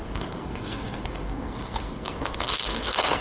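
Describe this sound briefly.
Foil trading-card booster pack being torn open and crinkled by hand.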